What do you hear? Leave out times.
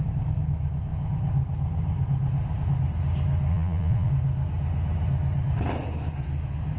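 Kawasaki Vulcan Nomad 1700's V-twin engine idling steadily.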